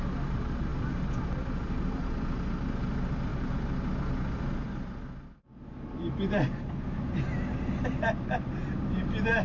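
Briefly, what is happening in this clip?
Front-loader tractor's engine running steadily, heard from inside the cab, with an even low hum.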